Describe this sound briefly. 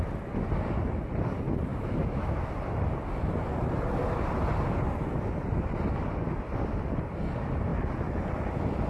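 Wind buffeting the microphone of a camera on a moving bicycle, a steady fluttering rush, with road traffic underneath.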